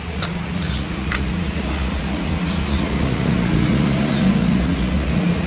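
Low, steady engine hum, as of a motor vehicle running nearby, swelling gradually, with a few faint clicks.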